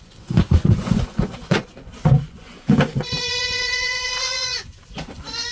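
Goat bleating: one long, steady call about two and a half seconds in and a shorter one near the end, after a few dull knocks.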